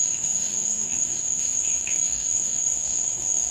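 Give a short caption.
Night chorus of crickets: one steady, unbroken high-pitched trill.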